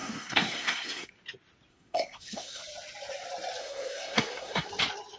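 Water poured from a metal kettle into a cooking pot: a steady pour lasting about three seconds, starting after a few light knocks of handling and ending with a sharp clink.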